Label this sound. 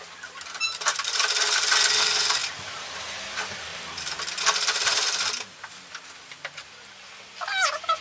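sewing machine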